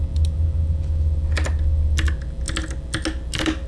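Computer keyboard keystrokes: a short, irregular run of taps as a number is typed into a program's table. A low steady hum sits underneath, dropping in level a little over halfway through.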